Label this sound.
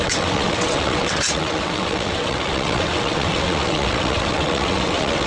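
rifle parts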